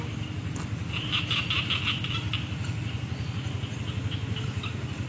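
Frog calling: rapid trains of short pulsed calls, loudest in a burst about a second in, then fainter series after, over a steady low hum. A single sharp click about half a second in.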